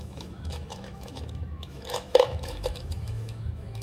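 Light clicks and small knocks of makeup brushes and products being handled, with one sharper click about halfway through, over a low steady hum.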